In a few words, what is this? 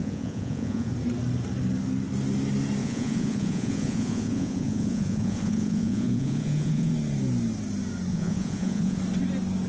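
car engine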